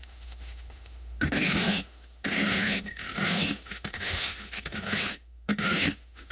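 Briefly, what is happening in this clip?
Thick frost in a freezer scraped with a flat scraper blade, in repeated short scraping strokes.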